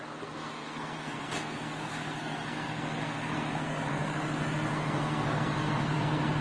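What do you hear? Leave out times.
Fire apparatus diesel engine running steadily.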